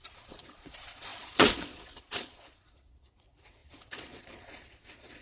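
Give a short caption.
Dry twigs and brush crackling and rustling.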